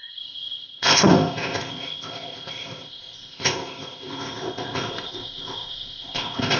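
Plastic bottle and aluminium can parts being handled and pressed together: crinkling and rustling with three sharp knocks, the loudest about a second in. A steady high-pitched tone sounds in the background throughout.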